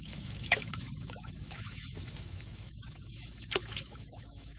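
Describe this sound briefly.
Water dripping and trickling around a canoe.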